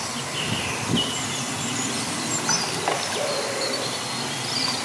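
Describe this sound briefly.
Small birds chirping and calling in the background over a low wind rumble, with a few faint knocks or clicks.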